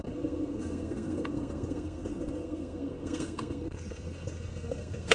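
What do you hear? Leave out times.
Kitchen food-preparation handling.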